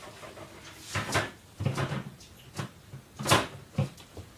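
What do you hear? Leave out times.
Scattered light knocks and clatters of dishes and chopsticks on a stainless-steel kitchen counter.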